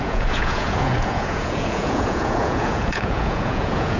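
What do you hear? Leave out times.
Sea waves washing against shoreline rocks, with wind on the microphone.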